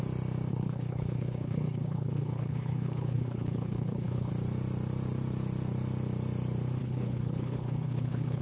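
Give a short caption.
Loud, steady vehicle engine drone with a strong low hum, heard while driving behind a dump truck.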